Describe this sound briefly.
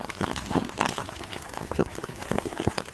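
Steady rain-like sound: a dense hiss full of small ticks and crackles, with a low steady hum underneath.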